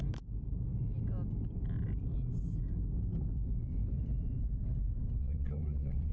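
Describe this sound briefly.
Steady low rumble of a car's engine and tyres heard from inside the cabin while driving, with voices talking briefly at times.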